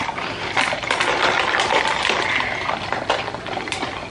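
Ice cubes clicking and rattling against a clear plastic cup of iced latte as the drink is stirred with a straw, in many short, irregular ticks.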